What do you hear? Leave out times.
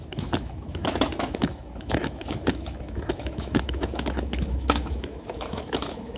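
Footsteps of several people walking on a concrete sidewalk: a dense, irregular run of quick taps.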